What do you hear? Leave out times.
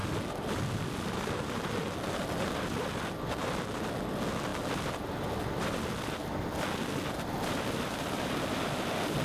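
Loud, steady wind rush buffeting the microphone of the 808 #16 keychain camera on a Lanyu Raptor FPV plane in flight, with the Turnigy brushless outrunner motor and 8-inch propeller mixed into the noise.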